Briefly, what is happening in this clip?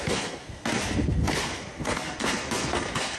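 Fireworks display.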